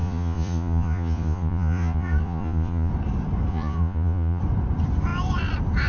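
Steady low rumble of a car's cabin as the car moves slowly, with faint high voices a few times, most clearly near the end.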